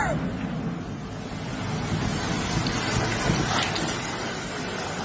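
A short high-pitched cry near the start, rising and falling once. After it comes a steady rushing noise with a low rumble, like wind on the microphone.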